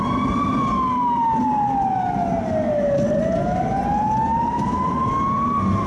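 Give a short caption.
An emergency vehicle's siren wailing.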